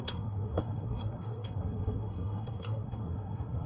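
Chewing and biting into chicken wings close to the microphone, with scattered small crunches and mouth clicks over a low steady hum.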